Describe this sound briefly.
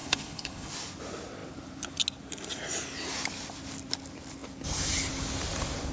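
Scattered light clicks, taps and scrapes of small objects being handled, such as camp dishes and utensils, over a faint steady low hum.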